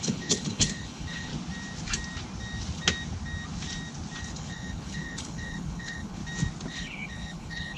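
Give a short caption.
Tie-down straps and their buckles clicking and rattling as they are pulled tight over a kayak on a car's roof.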